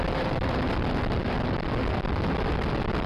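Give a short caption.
Yamaha FZR600's inline-four engine running at road speed, largely buried under loud wind rush on the microphone.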